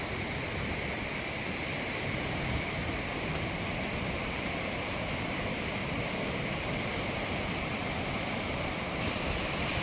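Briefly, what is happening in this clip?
Steady rushing of a fast, swollen floodwater river.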